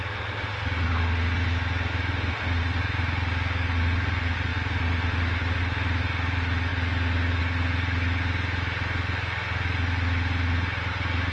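Diamond DA20 light aircraft's four-cylinder piston engine and propeller running steadily at full takeoff power, heard inside the cockpit as the plane rotates and lifts off the runway.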